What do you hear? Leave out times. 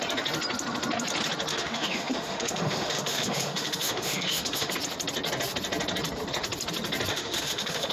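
Stiff broom scrubbing wet jointing compound into the joints of block paving.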